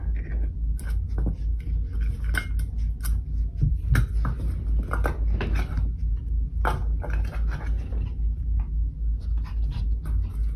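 Irregular scratchy clicks and scrapes as puppies paw, nose and bite an empty metal dog food can on carpet, over a steady low hum.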